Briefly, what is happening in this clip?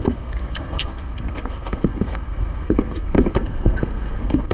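Irregular clicks and knocks of pliers and a screwdriver prying at the plastic retaining clips of a car's rear bumper cover, over a steady low rumble.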